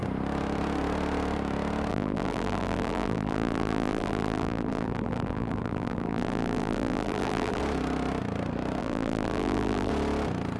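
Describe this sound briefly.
Four-stroke single-cylinder Honda XR dirt bike engine heard from on the bike, revving up and down continuously as it is ridden along a dirt trail, with rushing wind noise on the microphone.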